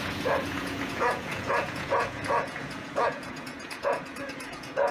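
A dog barking over and over: about ten barks at an uneven pace, roughly two a second.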